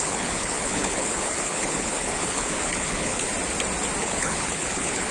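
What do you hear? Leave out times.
Heavy typhoon rain pouring steadily: a dense, even hiss with scattered small ticks of drops.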